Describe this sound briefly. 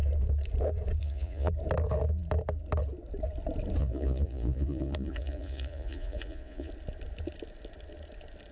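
Water heard through an underwater camera during a night dive.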